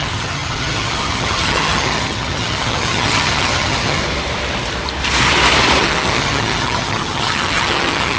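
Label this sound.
sea waves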